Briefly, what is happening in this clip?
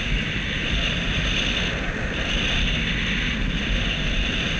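Skis sliding and scraping over packed snow, a hiss that swells and drops away with the turns, over a steady low rumble of wind on the microphone.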